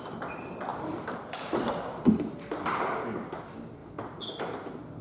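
Table tennis balls being hit: irregular sharp clicks of celluloid-plastic balls off bats and the table, from the rally and from a neighbouring table, the loudest about two seconds in.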